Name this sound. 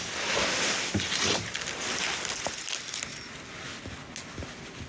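rustling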